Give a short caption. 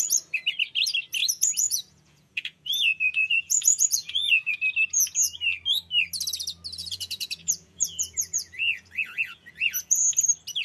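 Male hill blue flycatcher (tledekan gunung) singing almost without pause: fast, varied phrases of high whistles, trills and rapid chattering notes.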